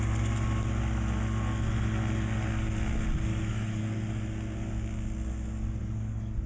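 Kolb Kolbra ultralight's engine and pusher propeller running with a steady drone as the plane taxis past, fading as it moves away from about halfway through. A few low thumps come right at the end.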